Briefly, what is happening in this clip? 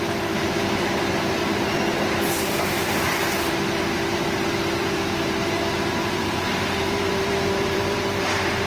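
Automated pallet conveyor and labelling line running with a steady machine hum made of several constant tones.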